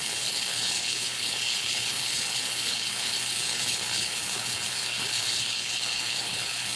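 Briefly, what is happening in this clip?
AC TIG welding arc on the aluminum knucklehead engine case, a steady electric buzz with a low mains hum underneath, unbroken throughout.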